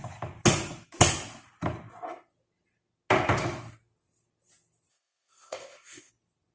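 Kitchen clatter: several sharp knocks and thuds of things being handled and put down on a counter, with a short louder noise about three seconds in.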